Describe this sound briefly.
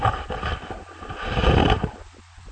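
Clicks and rustling of paragliding harness buckles, carabiners and clothing as a tandem passenger is being unclipped from the harness.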